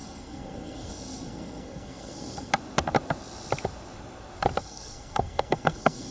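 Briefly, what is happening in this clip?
Clusters of sharp clicks and knocks from the camera and a stiff tripod being turned and handled.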